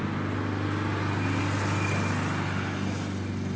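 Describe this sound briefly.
A steady low motor hum.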